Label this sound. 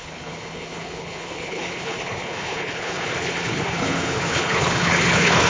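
train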